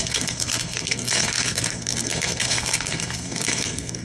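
Plastic wrapper of a retail trading-card pack crinkling and crackling as it is handled and torn open, loudest about one and a half seconds in.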